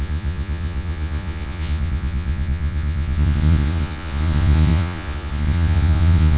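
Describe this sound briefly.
BMW N54 twin-turbo straight-six engine idling steadily.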